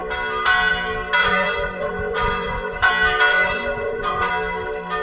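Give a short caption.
Full peal of three bronze church bells tuned F♯, B and D♯ (cast 1582, 1604 and 1947), all swinging and ringing together.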